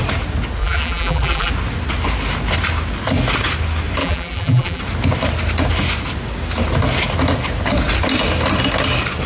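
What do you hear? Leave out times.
Irregular small metallic clicks and taps from handling a scooter engine's aluminium crankcase and its small parts, with a low steady hum beneath.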